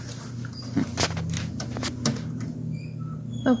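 A few sharp clicks and taps from a small wooden battery lantern and its loose parts being handled on a table, over a steady low hum.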